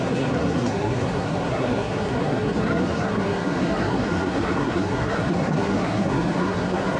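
Boeing 737-800's CFM56 jet engines at idle thrust as the airliner taxis after landing, a steady rumble.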